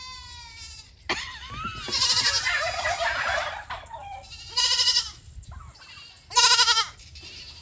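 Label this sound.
goat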